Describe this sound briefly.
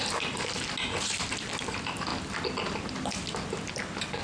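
Close-up mukbang eating sounds: wet chewing, lip smacks and slurps of soft, saucy seblak, with sharp breaths blown through pursed lips against the chilli heat.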